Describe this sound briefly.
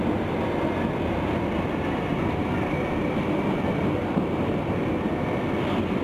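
AnsaldoBreda electric metro train running, heard from inside the passenger car: a steady loud rumble of wheels on rail with a faint steady whine over it.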